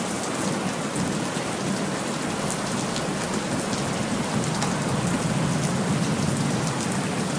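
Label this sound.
rain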